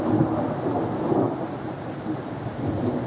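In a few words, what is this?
thunder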